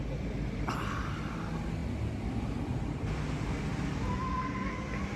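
Outdoor city background: steady traffic noise with a low rumble. A sharp click comes about half a second in, and a short steady high tone near the end.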